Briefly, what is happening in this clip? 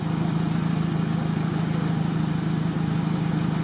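Off-road 4x4's engine idling steadily at one constant pitch.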